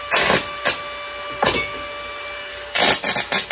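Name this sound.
arc welder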